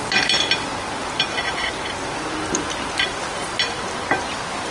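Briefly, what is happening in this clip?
Light clinks of cutlery and tableware against ceramic plates during a meal.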